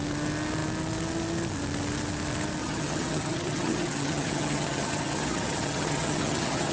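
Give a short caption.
Race car engine at speed on the track.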